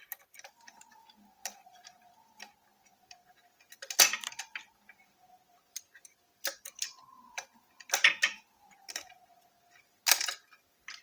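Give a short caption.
Small plastic toy train wagon parts clicking and tapping against each other and the table as the wagon is taken apart by hand: irregular sharp clicks, with a few louder knocks.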